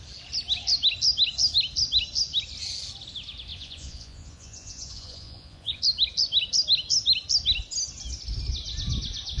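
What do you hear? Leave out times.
Birds singing.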